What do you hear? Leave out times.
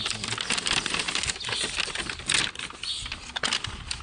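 Walking along a street with a handheld camera: irregular clicks and taps from footsteps and handling.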